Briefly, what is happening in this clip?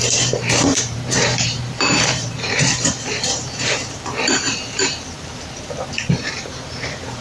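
Spoon clinking and scraping in a bowl of Fruity Pebbles cereal, with chewing between scoops. The sharp clicks come irregularly.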